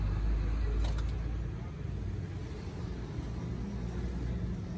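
Steady low rumble of an idling vehicle engine running nearby, with two short clicks about a second in.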